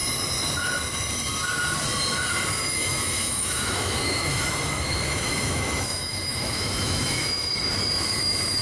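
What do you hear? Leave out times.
Freight train wagons rolling past on a tight curve, their wheels squealing in several high, steady whistling tones that shift over time, over a low rumble of the wagons.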